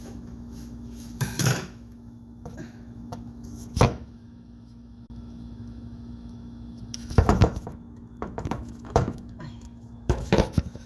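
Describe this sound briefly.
Several sharp knocks and bumps from a phone camera being handled and set in place on a kitchen counter, over a steady low hum.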